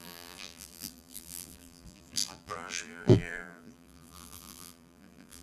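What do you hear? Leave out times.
Close-up ASMR mouth sounds, short clicks and smacks, mixed with the scratching of a wooden bristle brush moved against the microphone.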